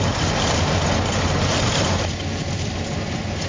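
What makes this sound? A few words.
vehicle interior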